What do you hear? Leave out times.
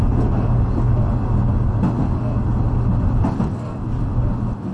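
KiHa 121 diesel railcar running along the line.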